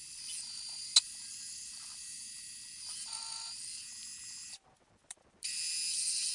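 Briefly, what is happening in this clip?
Metal lathe turning a stainless steel bar, the cutting tool taking a cut: a steady high-pitched whine and hiss with scattered small ticks.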